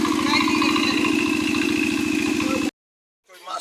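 A small engine running steadily with an even, rapid pulse, which cuts off abruptly about three seconds in; voices follow just before the end.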